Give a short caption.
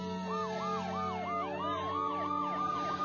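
Emergency vehicle sirens sounding together.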